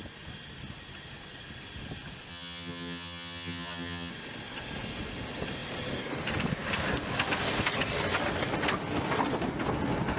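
Small steam tank locomotive running toward and past at close range, getting steadily louder, with hissing steam and wheels clattering on the rails as it passes. The sound cuts off abruptly just before the end.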